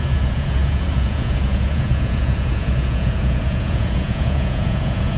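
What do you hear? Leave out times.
Helicopter in flight heard from inside the cabin: a loud, steady low drone from the rotor and engine, with a constant high whine over it.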